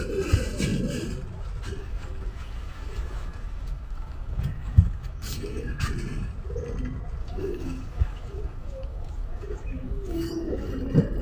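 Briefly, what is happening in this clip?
A woman's voice muffled by a cloth gag over her mouth, coming out as low, wordless mumbling and humming in irregular bursts. Short noisy rustles of the cloth come in several times.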